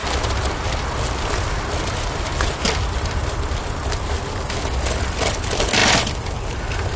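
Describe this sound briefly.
Bicycle rolling along a trail: a steady low rumble from the tyres, with scattered clicks and rattles from the bike.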